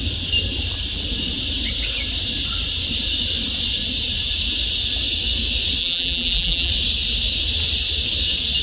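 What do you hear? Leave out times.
Steady chorus of insects, a constant high-pitched buzz, over a low rumble.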